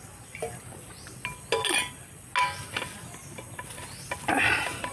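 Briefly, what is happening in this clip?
Steady high-pitched chirring of insects, with a person drinking from a water bottle and putting it down.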